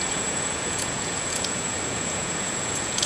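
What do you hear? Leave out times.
Scattered small clicks and snaps from raw prawns being cleaned by hand with a small knife, shells and heads picked off, over a steady hiss with a thin high whine.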